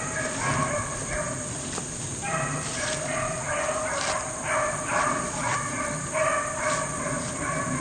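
A pack of beagles baying in chorus on a rabbit's trail, many cries overlapping almost without pause, with a short break about one and a half seconds in. A steady high-pitched whine runs underneath.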